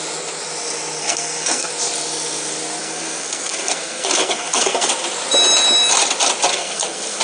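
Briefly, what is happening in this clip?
Kobelco hydraulic excavator working: a steady engine hum with short rising and falling hydraulic whines, broken by irregular clusters of clanks and knocks as the bucket digs dirt and loads it into a dump truck.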